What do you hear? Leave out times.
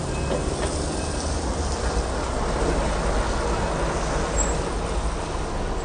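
City street traffic.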